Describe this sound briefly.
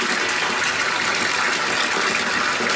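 Water running steadily from a bathtub spout into the tub, turned to hot for a temperature test of the newly set shower valve.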